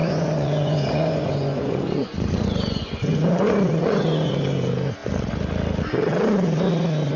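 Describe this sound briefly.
Dog growling.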